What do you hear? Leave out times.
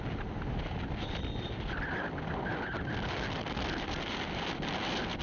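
Wind rushing over a phone microphone on a moving vehicle, mixed with road and traffic noise.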